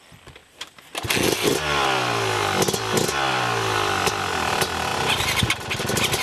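A Yamaha 250 off-road dirt bike engine starts about half a second in and is revved over and over, each blip falling back in pitch.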